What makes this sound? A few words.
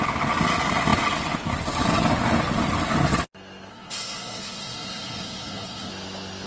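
electric arc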